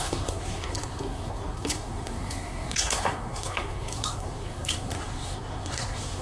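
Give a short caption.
Close-miked eating sounds: soft chewing of banana crumble chiffon cake and small clicks of metal forks against the cake trays.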